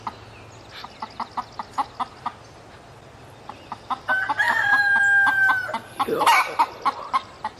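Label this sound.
chicken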